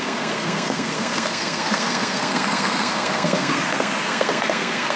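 Model trains running on a layout: a steady running noise from wheels and motors, with a string of quick clicks from about three and a half seconds in as a train passes over the track.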